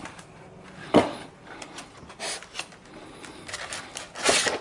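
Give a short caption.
Cardboard speaker box opened and a polystyrene foam packing insert pulled out and handled, with rubbing and scraping of the foam and card and a string of knocks and clicks.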